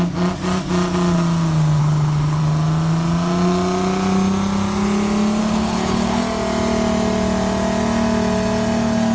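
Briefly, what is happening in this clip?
Diesel farm tractor engine working flat out, pulling a weight-transfer sled.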